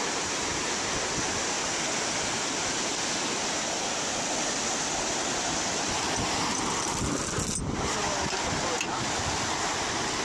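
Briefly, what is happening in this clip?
Steady rush of ocean surf and wind on the microphone.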